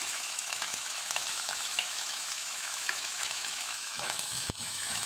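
Hot oil sizzling and crackling in a kadai as crushed green chillies go into a South Indian tempering of mustard seeds, peanuts and dals, with a spoon stirring and scraping the pan. One sharp knock comes about three-quarters of the way through.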